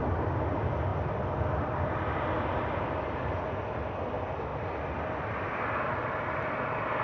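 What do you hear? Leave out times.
Twin-engine regional jet taking off at full power, rolling down the runway and climbing away: a steady jet roar with a thin, steady whine running through it that swells gently a couple of times.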